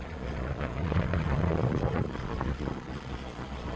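Wind buffeting the microphone of a slowly moving vehicle, over a low engine and road rumble. The buffeting surges loudest about one and a half seconds in.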